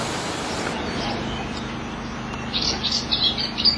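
A small songbird singing a quick run of high chirps a little under three seconds in, over a steady background hiss and low hum.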